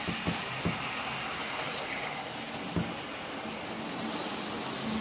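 Hornby OO-gauge Thomas and Percy model locomotives running on the layout's track: a steady whirring, hissing running noise with a few sharp clicks, the loudest a little past halfway.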